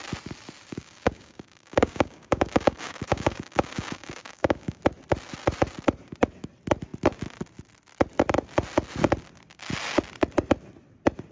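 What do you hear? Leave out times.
Fireworks going off in a rapid barrage.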